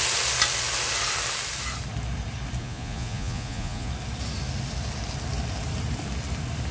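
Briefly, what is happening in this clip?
Meat and potatoes frying in a pan.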